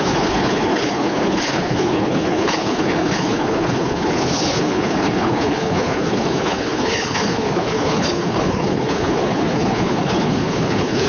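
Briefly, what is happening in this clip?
Diesel multiple unit passing at low speed, its engine running steadily, with its wheels clicking over rail joints and giving short high squeals on the curved track.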